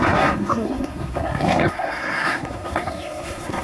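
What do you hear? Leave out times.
Kunekune pigs grunting while they feed, with chickens clucking among them. Three louder calls stand out.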